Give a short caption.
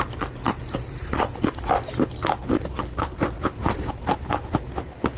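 Close-miked crunching and chewing of baked clay pot pieces coated with multani mitti (Fuller's earth): a long run of sharp, crisp crunches.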